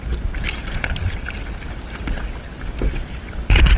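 Choppy sea water lapping and splashing against a sea kayak's hull, with a steady low rumble of wind on the microphone. A loud sudden knock with a splash comes near the end.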